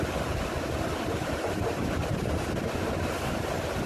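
Steady low rumbling background noise with irregular low flutter and no distinct clicks or tones.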